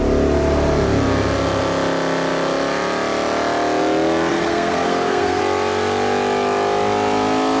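Carbureted 427 cubic inch Ford Windsor small-block stroker V8 making a wide-open-throttle dyno pull at 32 degrees of ignition timing. Its pitch climbs steadily as the revs sweep upward, and it is still rising at the end.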